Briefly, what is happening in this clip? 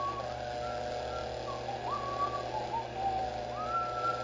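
Whistling in short sliding notes over a steady hum.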